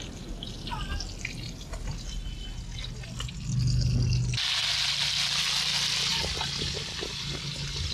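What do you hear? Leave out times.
Fish frying in hot oil.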